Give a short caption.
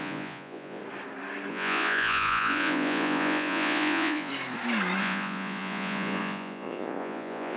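Slalom cars driven hard, engines revving up and down over and over, with repeated bursts of tyre squeal as they slide sideways through the turns.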